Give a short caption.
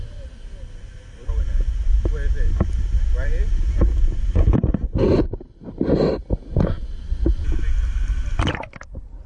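Wind buffeting the camera microphone over a steady rush of water.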